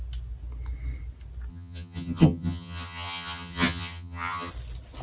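Soft handling noises at a craft table: paper crinkling with a few light clicks and taps, two louder rustles about two and a half and four seconds in, over a low steady hum.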